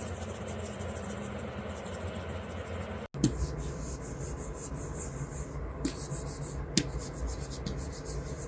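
Stylus nib on the glass screen of a Huion Kamvas Pro 19 pen display: close-miked strokes scratching across the surface, and a few sharp taps of the pen on the screen after a break about three seconds in.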